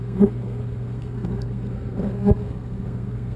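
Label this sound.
wasp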